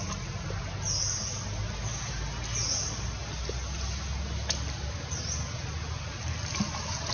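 Outdoor ambience: a steady low rumble with a short, high-pitched call repeating about every one to two seconds, and a few faint clicks.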